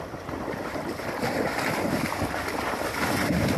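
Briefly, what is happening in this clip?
Water buffalo wading and grazing in a shallow muddy pool: water and mud sloshing and splashing around their legs, with grass being torn and crackling.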